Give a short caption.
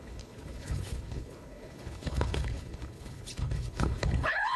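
Bare feet thudding on the competition mats with sharp knocks of contact as two karateka exchange techniques.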